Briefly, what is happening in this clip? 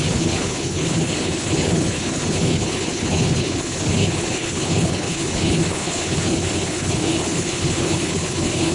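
Meltblown polypropylene fabric production line running: a loud, steady machine roar with a thin high whine held above it.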